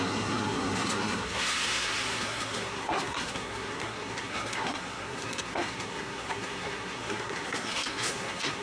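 A steady hum cuts off about a second in; then a few short scrapes and taps of a cardboard template being handled and pressed against the steel flange of a car's rear wheel arch.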